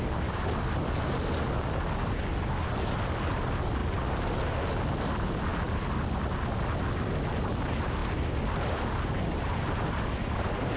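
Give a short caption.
An engine running steadily and loudly without a break, with a dense rushing noise over its low hum.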